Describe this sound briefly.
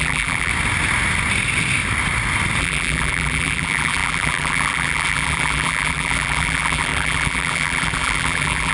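Car driving at highway speed.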